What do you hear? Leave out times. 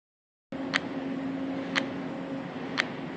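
Blocker mechanism cycling.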